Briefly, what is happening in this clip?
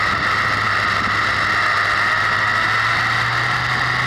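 Sport motorcycle engine running under way at steady revs.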